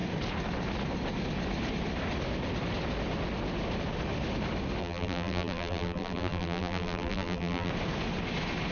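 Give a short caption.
Passenger train running along the line, heard from inside a carriage: a steady noise of the wheels on the rails and the moving coach.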